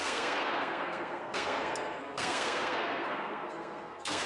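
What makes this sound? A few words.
pistol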